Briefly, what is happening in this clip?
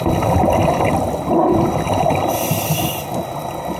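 Scuba diver breathing through a regulator under water.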